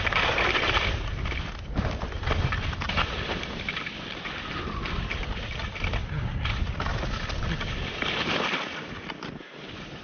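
Skis hissing and scraping over ungroomed, bumpy snow at speed, with wind buffeting the microphone as a heavy low rumble and sharp knocks as the skis hit bumps. The low rumble drops away near the end.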